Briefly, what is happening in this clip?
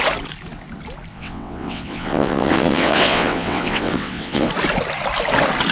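Shallow water sloshing and splashing around a float tube as a person wades in it and stands up out of the lake.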